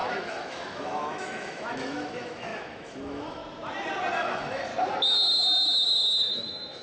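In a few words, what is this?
whistle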